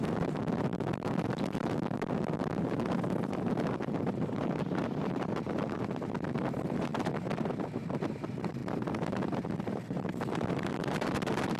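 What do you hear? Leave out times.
Motorcycle running at road speed, its engine noise mixed with heavy wind buffeting on the microphone.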